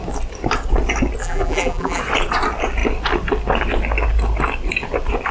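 A person chewing a mouthful of glazed grilled eel nigiri close to the microphone: faint mouth sounds made of many small soft clicks throughout.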